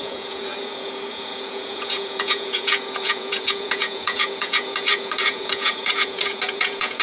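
A thin 1.6 mm welding rod is tapped and scratched against a thin steel bracket in repeated tries to strike an arc with an inverter stick welder. From about two seconds in there is a run of irregular sharp clicks over a steady hum, while the arc fails to catch.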